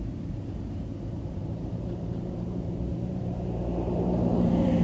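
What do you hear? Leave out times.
Low wind rumble on the microphone, with a motor engine passing by.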